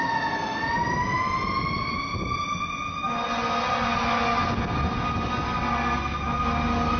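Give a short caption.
Rosenbauer Commander tiller ladder truck responding with its siren winding up from low to a high held wail.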